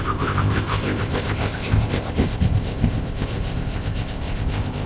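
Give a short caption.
Coloured pencil scribbling back and forth on a colouring-book page: faint scratching of quick, closely packed strokes.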